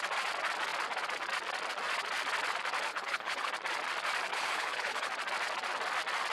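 Steady rushing airflow noise in an open-cockpit float-equipped ultralight aircraft in flight, the wind striking the exposed microphone.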